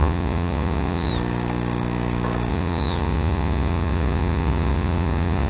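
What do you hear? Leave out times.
A steady low hum throughout.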